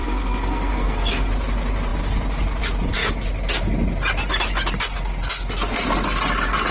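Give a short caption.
Kubota walking tractor's single-cylinder diesel engine running steadily, with scattered metal clanks and rattles over it.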